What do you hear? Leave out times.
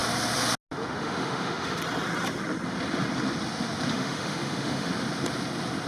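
4x4s driving through a muddy, water-filled track: a steady rush of splashing water and engine noise, with wind on the microphone.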